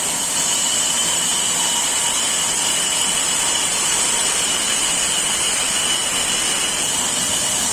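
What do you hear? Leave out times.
Large vertical sawmill band saw running steadily and cutting lengthwise through a log, with a steady high whine.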